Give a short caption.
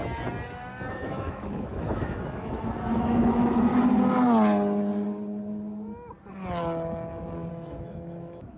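Turbocharged rotary-engined Mazda RX-7 passing at wide open throttle.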